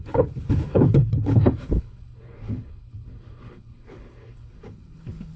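Wooden sticks knocking and scraping against the inside of a wooden smoker box as they are fitted in place: a quick run of knocks over the first two seconds, then quieter handling.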